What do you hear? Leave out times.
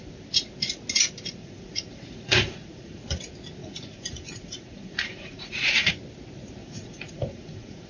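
Small hard parts being handled: an irregular run of sharp clicks and short, high scraping strokes.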